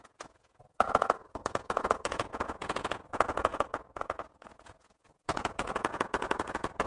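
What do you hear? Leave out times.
Rubber mallet tapping a ceramic wall tile in rapid strings of blows, bedding it into the tile adhesive.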